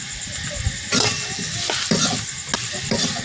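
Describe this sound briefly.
Steel ladle stirring, scraping and knocking against a steel kadai as diced potatoes and shrimp fry in curry masala, with sizzling.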